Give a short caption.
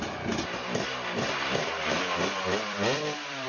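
KTM 250 XC-W two-stroke dirt bike engine kick-started and revved on its stand, its pitch rising and falling in repeated blips. The power valve actuator arm has just been reconnected, and the bike's power is back.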